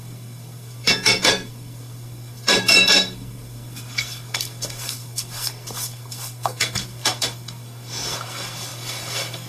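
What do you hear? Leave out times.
Hard, glass-like clinks with a short ring.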